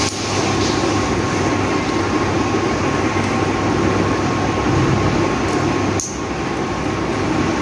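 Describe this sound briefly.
Proberos AM5000 spinning fishing reel being cranked by hand, its rotor and gears running with a steady whirr.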